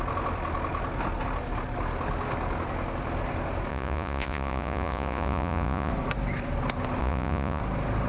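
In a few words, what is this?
truck engine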